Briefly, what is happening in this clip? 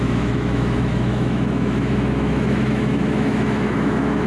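Diesel engine of a cabover rigid truck running steadily as it drives slowly past.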